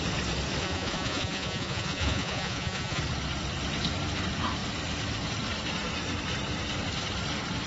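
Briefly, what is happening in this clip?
Steady trickling and lapping of swimming-pool water.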